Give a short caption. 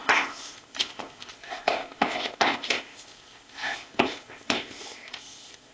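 Folded paper being creased on a wooden desk: a small plastic object is rubbed hard over the folds in short scraping strokes, with taps on the desktop in between.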